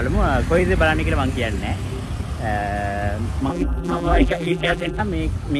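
A man talking, with one drawn-out vowel held steady for over half a second about two and a half seconds in, over a steady low rumble of road traffic.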